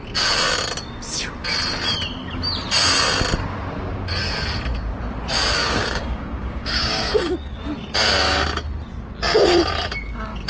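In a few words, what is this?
swing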